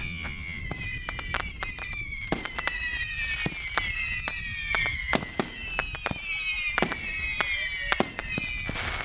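Fireworks going off in quick, irregular succession: sharp bangs and cracks over a low rumble. A high whistle falls in pitch over about a second, again and again.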